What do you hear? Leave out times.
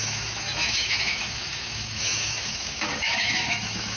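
Eggs frying on a Camp Chef flat top griddle, sizzling steadily, while a metal spatula scrapes across the griddle several times as the eggs are flipped.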